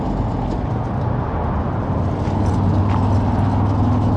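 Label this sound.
vehicle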